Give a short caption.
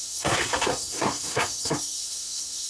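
Plastic cassette tape cases clicking and clacking against each other and the shelves as they are handled and stacked, in scattered clusters of sharp clicks, over a steady high hiss.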